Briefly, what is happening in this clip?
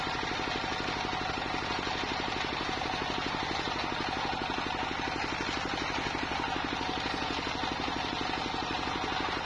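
Single-cylinder diesel engine running steadily, driving a circular sawmill blade that rips lengthwise through a log.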